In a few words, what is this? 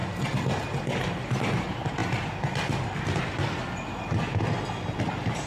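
horse hooves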